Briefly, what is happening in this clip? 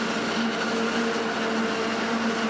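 Claas Jaguar forage harvester chopping maize, with a tractor and silage wagon running alongside: a steady, unbroken machine drone with a constant whine over it.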